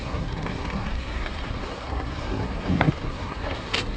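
Mountain bike rolling along a dirt track: steady tyre and wind noise with light rattles from the bike, a low knock about three seconds in and a sharp click about a second later.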